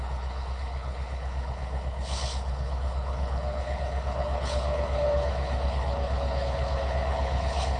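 Union Pacific diesel locomotive hauling a freight train, its engine rumbling steadily and growing louder as it approaches. A whine grows in over the second half.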